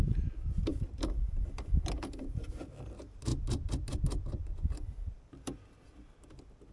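Small metallic clicks and ticks as fingers work the cable end and metal latch parts of a truck toolbox lid opener, densest about halfway through. A low rumble sits underneath and dies away about five seconds in.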